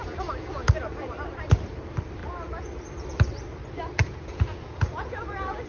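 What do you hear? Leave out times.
A volleyball being struck again and again by hands and forearms in beach play: about fifteen sharp slaps at uneven intervals, with faint voices in the background.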